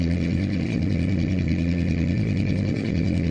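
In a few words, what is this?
car engine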